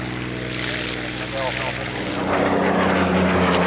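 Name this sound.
propeller aircraft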